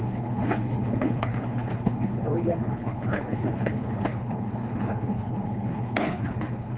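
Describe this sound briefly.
Steady electric hum of the simulated spacesuit backpack's air fans, with scattered clicks and knocks as the plastic air hoses and helmet fittings are handled and attached.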